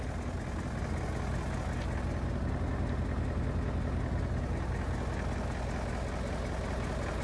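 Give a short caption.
Mitsubishi Fuso 8DC11 V8 diesel engine idling steadily.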